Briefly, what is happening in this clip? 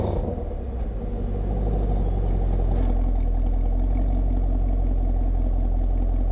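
2020 Chevrolet Camaro SS's 6.2-litre LT1 pushrod V8, heard from the rear through its active exhaust's quad tailpipes. It idles and is blipped repeatedly, each rev jumping up in pitch and falling back to idle. There is a string of blips, a long steady idle stretch.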